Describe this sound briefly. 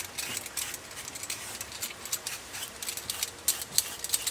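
Kitchen food-preparation sounds.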